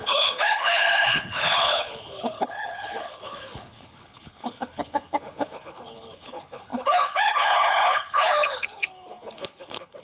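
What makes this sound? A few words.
rooster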